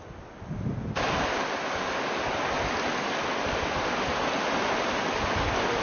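Steady, loud rushing of river water that cuts in suddenly about a second in, after a brief click and a quieter stretch.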